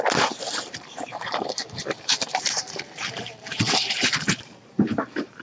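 Trading cards and pack wrappers being handled: a run of rustles and sharp clicks, the loudest a snap just under half a second in.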